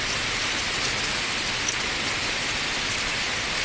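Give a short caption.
Heavy rain falling on an asphalt road, a steady even hiss.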